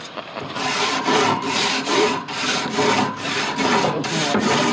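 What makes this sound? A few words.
grill brush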